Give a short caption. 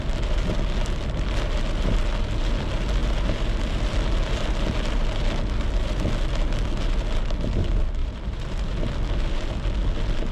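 Steady rain on a moving car, mixed with tyre and road noise from driving on wet streets and a low rumble underneath.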